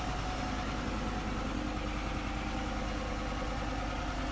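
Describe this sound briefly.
Caterpillar 3208 V8 diesel engine of a New Holland 1890 forage harvester running steadily on a test run with a newly installed radiator.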